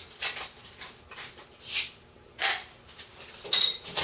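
Metal crown cap being pried off an 8-ounce glass Dr Pepper bottle: scattered small clicks and clinks, with one sharp pop about two and a half seconds in as the cap comes off.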